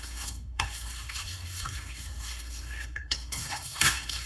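Metal spoon stirring and scraping oat powder and water in a small metal saucepan, with light clinks against the pan, mixing out the lumps; one louder clink about four seconds in.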